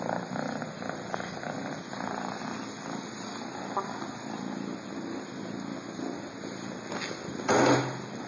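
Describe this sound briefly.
A kitten purring faintly and steadily.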